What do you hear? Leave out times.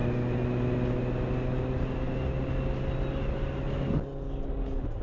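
Motorcycle engine running steadily at cruising speed under heavy wind rush on the microphone.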